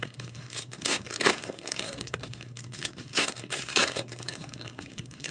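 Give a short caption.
Foil football-card pack wrappers being torn open and crinkled, with the cards inside handled and sorted, in irregular bursts of rustling and ripping.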